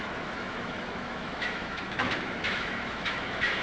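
Steady hiss and low hum of an old film soundtrack, with a few faint clicks.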